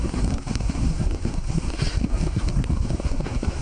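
Wind buffeting the camera microphone in a low, fluttering rumble, with a few light knocks.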